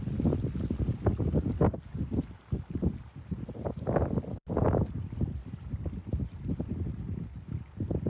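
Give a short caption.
Wind buffeting the microphone of a handheld phone, an irregular heavy rumble, with a rough crackle of short noises on top.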